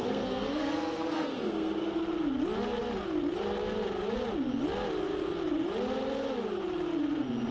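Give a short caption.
FPV racing quadcopter's 2500 kV brushless motors and propellers, heard from the onboard camera, whining with a pitch that rises and falls constantly with the throttle.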